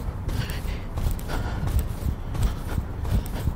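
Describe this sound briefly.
Trainers landing again and again on artificial turf during continuous jumping.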